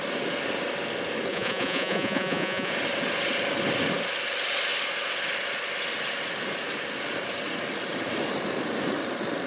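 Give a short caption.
Big four-wheel-drive farm tractor's diesel engine working steadily under load as it pulls a tandem disc harrow, with the harrow's steel gangs rattling. The sound slowly fades as the tractor moves away.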